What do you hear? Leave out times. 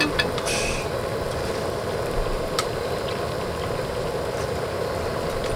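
Steady rumble of a camping gas stove burner under a pot of boiling soup, with a few sharp clinks of a ladle against the pot as it is stirred and greens are added.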